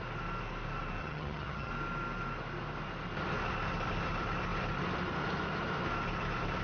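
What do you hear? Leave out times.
Engine of a machine with a hydraulic bucket arm running steadily under load, with a thin steady whine over the rumble, as it lifts and carries a heavy hydraulic cylinder on a strap.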